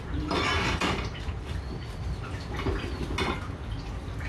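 Dishes and kitchen utensils clinking and knocking as they are handled. A cluster of sharp clinks comes between about half a second and a second in, and a few lighter knocks follow later.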